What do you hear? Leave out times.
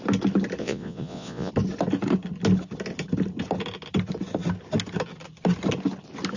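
Irregular plastic clicks, taps and rustling as gloved hands disconnect the quick-connect fuel hose fittings and wiring on a fuel pump module.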